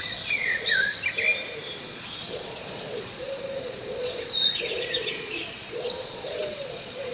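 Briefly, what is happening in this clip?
Dawn chorus of several songbirds singing and calling over one another in high, twittering phrases, with a few sharper single calls.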